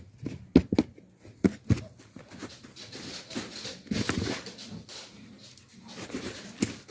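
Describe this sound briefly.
A hand working potting soil and perlite around a plant's root ball in a pot: irregular rustling and scraping, with several sharp knocks scattered through.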